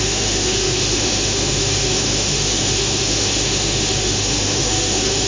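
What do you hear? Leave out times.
Sandblast cabinet blasting a metal tube with 60-mesh aluminium oxide grit: a steady hiss of air and abrasive. A low steady hum runs beneath.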